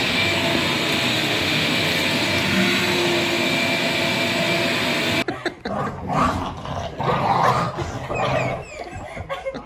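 A shop vacuum running steadily, stopping suddenly about five seconds in. A small dog then barks in short bursts for a few seconds.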